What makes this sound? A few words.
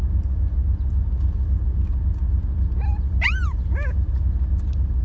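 puppy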